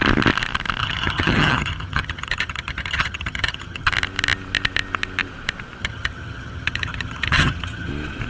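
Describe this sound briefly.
Off-road vehicle engines on a gravel dirt track: a steady idle with scattered sharp ticks and crackles.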